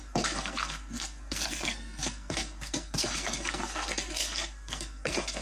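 A metal spoon stirring dry tempura batter mix (plain flour, cornflour, paprika, salt) in a plastic bowl: repeated short scraping strokes, a few a second.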